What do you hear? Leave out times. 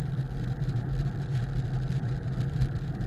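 Steady wind rush and low rumble on a bicycle-mounted camera's microphone as the bike rides at speed, with tyre and road noise carried through the mount.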